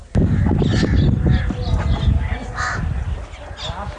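A few harsh crow caws over a loud, gusty low rumble of wind on the microphone that comes in suddenly just after the start.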